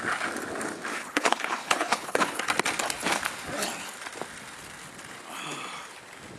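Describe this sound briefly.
Skateboard on rough asphalt.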